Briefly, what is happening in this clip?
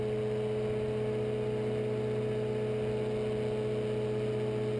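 Powered parachute's engine and pusher propeller running steadily at climb power, heard from on board the cart: a loud, constant drone whose pitch does not change.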